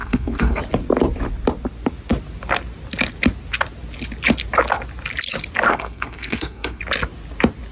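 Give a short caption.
Close-miked eating sounds of firm jelly candies being bitten and chewed: irregular sharp, crisp crunching clicks, some quite loud.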